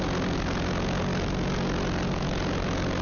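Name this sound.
pulse jet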